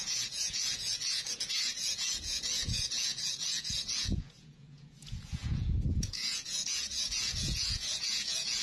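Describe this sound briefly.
Steel knife blade being sharpened on a wet whetstone: repeated scraping strokes of the blade across the stone.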